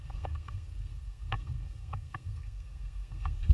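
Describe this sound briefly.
Water slapping and knocking against the hull of a small aluminium boat, over a steady low rumble of wind on the microphone.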